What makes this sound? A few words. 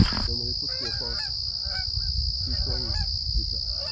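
goose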